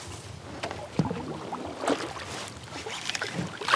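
A hooked northern pike thrashing and splashing loudly at the water's surface beside a kayak near the end, after a few scattered small knocks and ticks.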